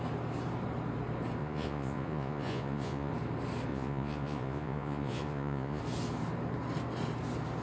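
Pencil scratching on paper in short, irregular sketching strokes, over a steady low hum.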